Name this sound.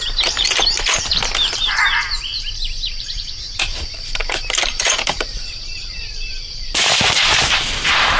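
rifle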